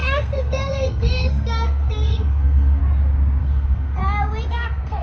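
A young girl singing without clear words in short phrases, with a few held notes near the end, over a steady low hum.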